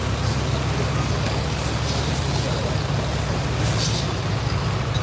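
Tour boat's engine running, a steady low rumble, with wind blowing across the microphone on the open deck.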